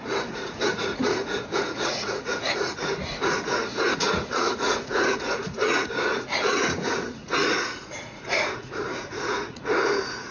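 A man and a woman breathing hard and grunting in a quick rhythm during sex, about two to three breaths a second, slowing slightly toward the end.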